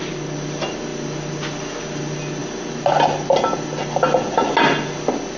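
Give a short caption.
Metal pump parts clacking and clinking as the front housing of a Hypro centrifugal pump is fitted and held over its bolts.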